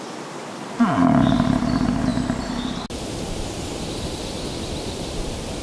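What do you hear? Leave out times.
Wild birds chirping over a steady background hiss of outdoor ambience, which changes abruptly several times.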